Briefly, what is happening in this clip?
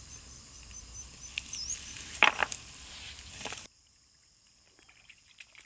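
Insects calling steadily in a high, even band.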